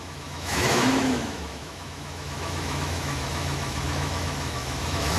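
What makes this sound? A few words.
car engine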